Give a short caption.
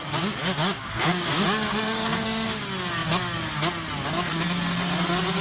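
Several 125cc two-stroke dirt bike engines, a Husqvarna TC125 among them, idling and blipping their throttles together, their pitches rising and falling over one another above a steady idle.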